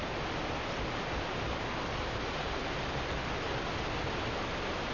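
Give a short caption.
Steady rush of fast-flowing water, an even hiss with no breaks.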